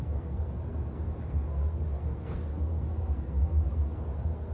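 NJ Transit Multilevel passenger coach in motion, heard from inside the cabin: a steady low rumble of the running train.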